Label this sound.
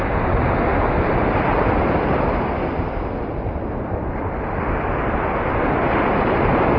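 sea waves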